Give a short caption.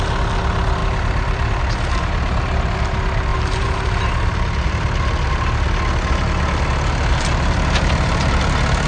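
1963 Massey Ferguson 65 Multi-Power tractor's 3.3-litre four-cylinder diesel engine running steadily, with no change in pitch or level.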